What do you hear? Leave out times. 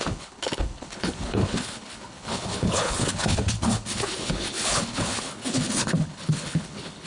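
Handling noise of kittens being set down into a cardboard box: scuffs, scratches and short knocks against the cardboard.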